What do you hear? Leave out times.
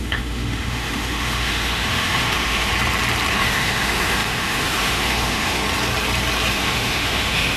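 Canned sardines and their sauce sizzling as they are poured into a cast iron skillet preheated in a 500-degree oven.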